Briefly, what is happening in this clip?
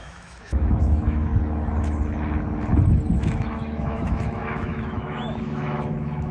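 Supermarine Spitfire's V12 piston engine droning overhead.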